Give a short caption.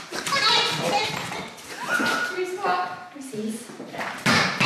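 A rubber squeaky dog toy being squeezed over and over in quick runs of high squeaks, with short pauses between the runs.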